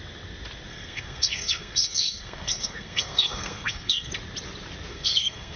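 Young macaque crying: a string of about nine loud, high-pitched screams, each swooping up and down in pitch, starting about a second in and stopping about five and a half seconds in.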